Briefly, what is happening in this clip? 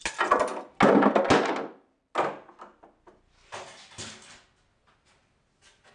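A clamp being worked onto a wooden cabinet face frame: a string of short knocks, clicks and scraping handling noises.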